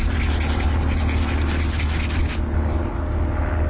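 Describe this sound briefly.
Emery cloth rubbed rapidly back and forth over a metal fishing rod guide, sanding down its sharp factory-ground edge.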